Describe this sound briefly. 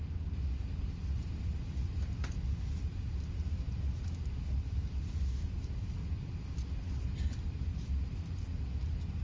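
Steady low rumble of airliner cabin noise inside an Airbus A380 rolling along the runway, with a few faint clicks.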